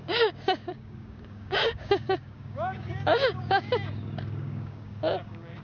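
Young children's voices: several short, high-pitched shouts and squeals during outdoor play. Underneath runs a steady low hum.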